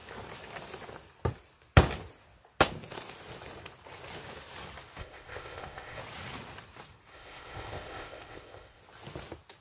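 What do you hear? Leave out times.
Machete chopping through palm frond stems.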